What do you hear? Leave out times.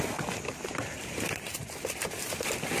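Leaves and twigs rustling and crackling as someone pushes through dense undergrowth, brushing against clothing close to the microphone, with irregular sharp snaps and footsteps on dry leaf litter.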